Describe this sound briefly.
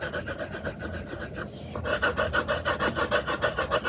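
Colouring in with a drawing tool on paper: fast back-and-forth scribbling strokes that scratch steadily, stopping briefly a couple of times.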